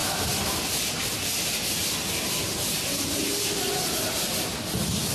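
Blackboard duster wiping chalk off a chalkboard: a steady rubbing hiss made of quick, repeated back-and-forth strokes.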